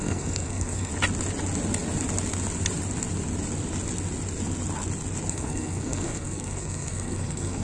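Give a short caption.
Patin fish grilling with its seasoning paste on, sizzling steadily with a few faint clicks and pops.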